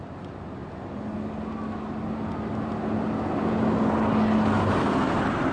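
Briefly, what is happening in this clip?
A car driving past.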